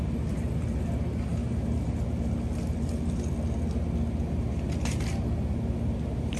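Steady low diesel rumble and hum from a standing Amtrak passenger train, with two short knocks near the end.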